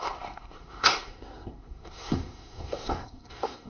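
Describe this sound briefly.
Handling noise: scattered knocks, scrapes and rustles from tools and timber staircase parts being moved on a workbench.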